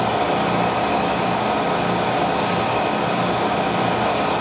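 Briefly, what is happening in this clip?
Vertical milling machine's spindle running steadily while a number 38 cobalt drill bit is pecked into a steel rifle bolt, drilling a little and pulling back out.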